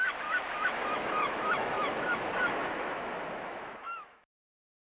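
A flock of gulls calling, many short arched cries overlapping over a steady rushing background of water. The sound cuts off suddenly a little after four seconds in.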